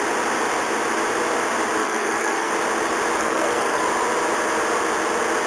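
The underfloor diesel engine-generator of a JR East HB-E300 series hybrid railcar running at idle, a steady loud drone that does not change.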